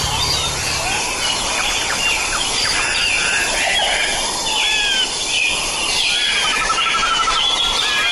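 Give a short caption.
A dense chorus of many small birds chirping, whistling and trilling over a steady background hiss.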